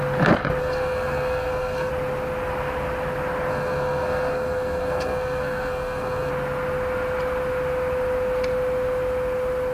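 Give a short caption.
A steady hum on one unchanging pitch over a low background rumble.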